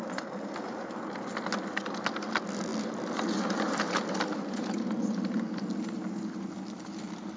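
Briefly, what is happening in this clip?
Miniature railway train passing close by.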